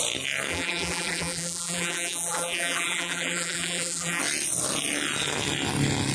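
Husqvarna 542RBS backpack brush cutter's two-stroke engine running at cutting speed, its nylon line head whipping through grass. The sound swells and fades about once a second as the head is swept back and forth.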